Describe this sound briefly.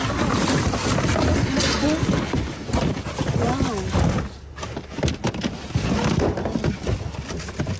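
Cardboard boxes being pulled about and shifted, with rustling, scraping and knocks, while people talk in low voices over it.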